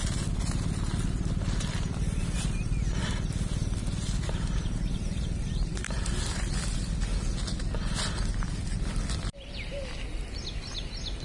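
Hands squeezing and mashing damp, crumbly bait dough on a plastic sack, giving short rustling, crinkling noises over a low steady rumble. The sound cuts off about nine and a half seconds in, and faint bird chirps follow near the end.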